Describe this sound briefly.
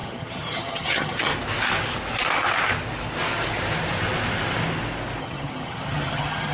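Handling noise as an LED garage light is unpacked: a few sharp clicks and knocks.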